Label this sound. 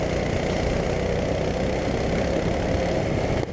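go-kart engine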